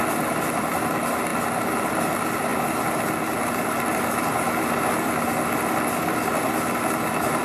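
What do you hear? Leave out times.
Carlton radial drill running steadily, its bit cutting a bolt hole through a steel plate, as an even machine hum with the noise of the cut. Its 250-volt DC motor is arcing and running on low voltage, by the owner's account.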